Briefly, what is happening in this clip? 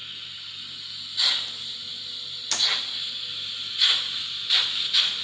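Model steam locomotive's sound decoder chuffing.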